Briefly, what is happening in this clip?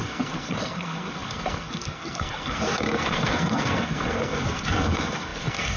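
Scattered knocks, bumps and rustles on a fishing kayak as the angler shifts about and handles her gear.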